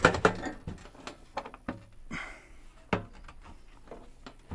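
Sheet-metal lid of a pond fish feeder rattling and clicking as it is worked open by its handle: a quick cluster of metallic knocks at first, then scattered single clicks.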